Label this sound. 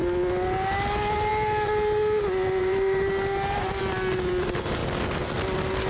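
motorcycle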